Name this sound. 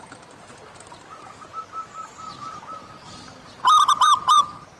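zebra dove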